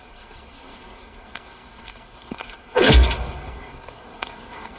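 A pitchfork working a pile of hay: one loud, sudden thump with a rustle about three seconds in, over quiet outdoor ambience with faint small chirps.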